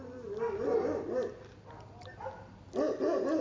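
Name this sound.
animal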